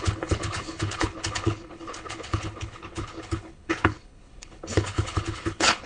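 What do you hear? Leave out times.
Kitchen knife chopping rapidly on a plastic cutting board.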